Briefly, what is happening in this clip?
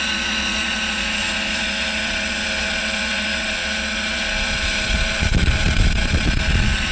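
RC helicopter's nitro glow engine and rotors in a hover, a loud, steady engine whine with rotor hum.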